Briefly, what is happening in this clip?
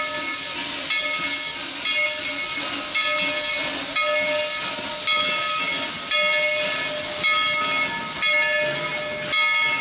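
A wooden passenger coach rolls past on narrow-gauge track with a low rumble.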